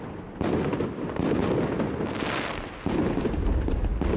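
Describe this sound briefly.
Funke Iskra Line 'Green Goblin' firework battery firing: a fast, dense run of shots and bursts.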